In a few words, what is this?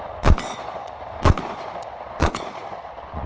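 pistol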